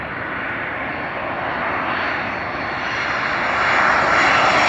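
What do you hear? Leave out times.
Boeing 737-800 jet airliner on final approach.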